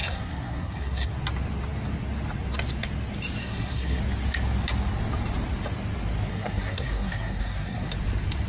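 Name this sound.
hydraulic couplers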